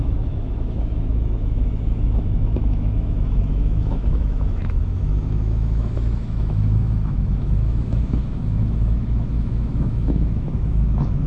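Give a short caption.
Off-road vehicle engine running steadily at low speed while crawling over a rocky dirt trail, with a few sharp knocks from stones and suspension.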